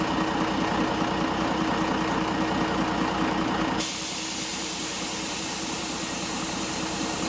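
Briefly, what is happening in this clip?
Underfloor diesel engine of a VT 2.09 railbus idling with a fast, even beat.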